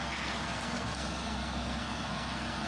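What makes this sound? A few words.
excavator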